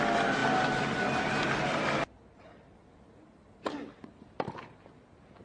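Busy crowd chatter and voices in a tennis arena that cut off abruptly about two seconds in, followed by a quiet court where a tennis ball is struck sharply three times during a rally.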